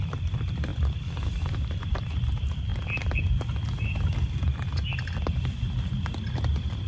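Raindrops pattering irregularly on a tent's fabric over a low rumble. A steady high drone runs underneath, and a few short high chirps come about midway and again near the end.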